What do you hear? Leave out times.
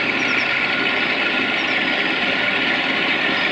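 CFR Class 060-DA diesel-electric locomotives running as they haul a freight train.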